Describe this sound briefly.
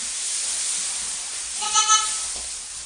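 Doe goat bleating just after kidding.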